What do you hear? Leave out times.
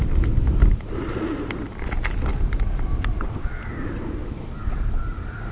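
Street dog eating biscuit off gravel: scattered small crunches and clicks, over a low rumble of wind on the microphone.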